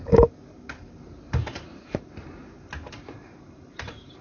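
Slow, irregular keystrokes on a Commodore Plus/4's mechanical keyboard, single key clicks a fraction of a second to a second apart, with one much louder knock under half a second in.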